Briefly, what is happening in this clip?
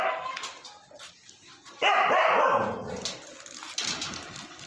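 Siberian husky barking in drawn-out, pitched barks.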